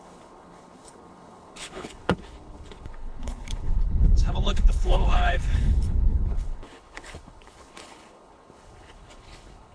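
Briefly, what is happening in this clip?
Wind buffeting the microphone in gusts, with scattered clicks and knocks from handling the wooden hive boxes and lids.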